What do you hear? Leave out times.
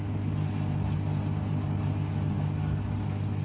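Mademsa top-load washing machine giving off a steady, even hum in the last minute of its spin cycle, after the drum has stopped turning.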